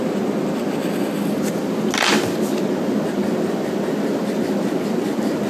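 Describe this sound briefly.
Pencil scratching on drawing paper over a steady hiss.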